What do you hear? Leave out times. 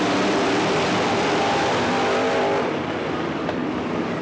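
Several dirt-track stock cars racing past with engines at high revs.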